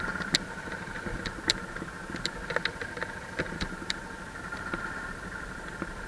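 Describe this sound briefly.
A Yamaha 660 single-cylinder dual-sport motorcycle running along a rough dirt trail, its engine a steady muffled hum. Frequent sharp knocks and rattles come from the bike going over stones and bumps.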